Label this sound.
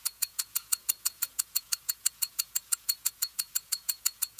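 pocket watch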